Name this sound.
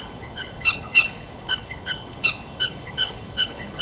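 animal call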